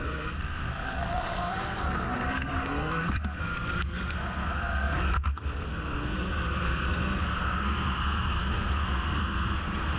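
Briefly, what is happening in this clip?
A KTM XCW 150 two-stroke dirt bike engine ridden hard.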